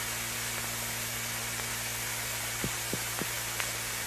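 Steady low hum and hiss of the soundtrack's background noise, with three faint, quick clicks a little under three seconds in.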